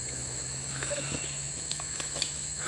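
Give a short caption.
Steady high-pitched drone of insects.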